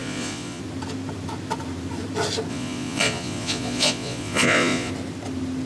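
A few sharp, light clicks of a plastic model-kit sprue and hobby nippers being handled, the loudest about three seconds in and two more in the following second and a half.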